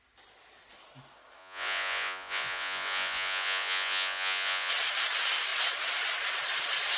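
Jeweller's handheld gas torch flame hissing steadily while annealing a strip of milled metal wire to soften it again; the hiss comes on about two seconds in.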